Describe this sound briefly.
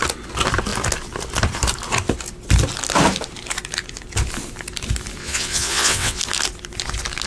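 Plastic wrapping on a Donruss Optic baseball card box and packs being torn open and crinkled by hand, in a run of irregular crackles and rips.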